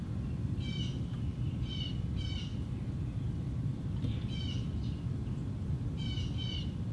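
A bird calling: about six short calls, several coming in quick pairs, over a steady low background rumble.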